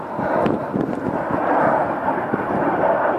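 Avro Vulcan XH558's four Rolls-Royce Olympus turbojets giving a loud, steady rumble as the delta-wing bomber flies past.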